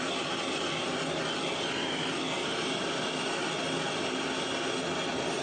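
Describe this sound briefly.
Gas torch flame burning with a steady hiss, heating a brass traction-engine oiler top to silver-solder it.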